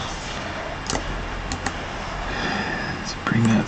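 Scattered sharp clicks from a computer keyboard and mouse, a few each second, over a faint steady hum, with a brief low murmur of a man's voice near the end.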